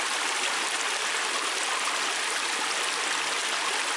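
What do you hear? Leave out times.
Shallow river water rushing and splashing over rocks and small cascades, a steady, unchanging rush.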